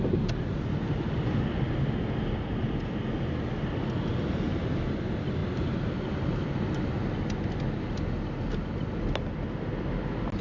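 Steady road noise heard inside a moving car's cabin: engine and tyres on a wet road, with a few faint clicks.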